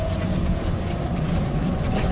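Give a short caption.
Steady low rumble of a car's engine and road noise heard from inside the cabin as the car moves off.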